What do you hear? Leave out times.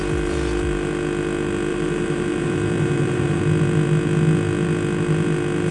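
Hot-air heat gun blowing steadily onto a flash memory chip to desolder it, giving a slight, steady fan hum with a few fixed tones.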